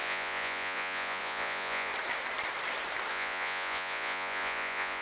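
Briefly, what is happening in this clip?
A congregation applauding steadily, a long unbroken round of clapping.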